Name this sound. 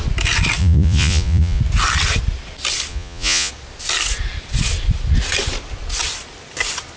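trowel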